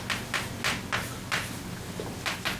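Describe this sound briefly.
Chalk writing on a blackboard: a quick, irregular series of sharp taps and short scrapes as each stroke of a formula is put down.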